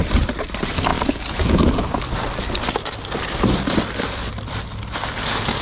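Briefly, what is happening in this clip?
Plastic bags and cardboard rustling and crinkling close to the microphone as items are rummaged through, with irregular crackles and small knocks.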